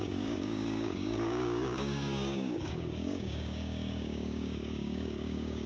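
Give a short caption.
450-class sport quad's single-cylinder four-stroke engine running under throttle, revving up and easing off.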